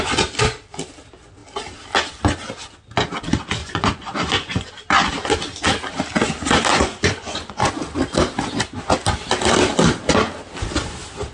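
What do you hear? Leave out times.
Scissors cutting packing tape on a cardboard shipping box, with tape crackling and cardboard scraping in an irregular run of short snaps and knocks.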